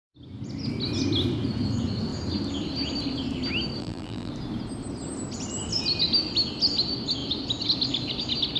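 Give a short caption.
Small birds singing and chirping, many short high calls overlapping, over a low steady background rumble.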